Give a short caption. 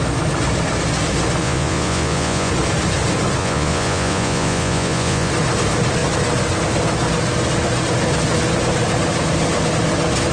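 P. Charoen Phatthana rice combine harvester running steadily under load as it harvests rice: a loud, even engine drone mixed with the noise of its working machinery.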